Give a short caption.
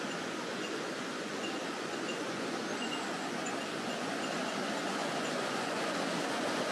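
Steady rush of the Shibukawa river's water sliding over smooth bedrock in a long, shallow slide waterfall (nameri-daki).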